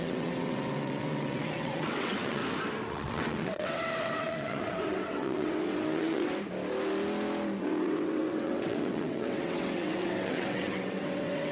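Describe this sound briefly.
Car chase soundtrack: a Buick LeSabre Custom and a Chevrolet Impala running hard at speed, engines revving, with several tyre squeals.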